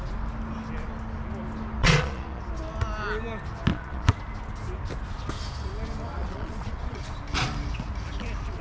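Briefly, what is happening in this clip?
A basketball bouncing and dribbling on an outdoor hard court, in scattered sharp knocks, with players' distant voices and calls.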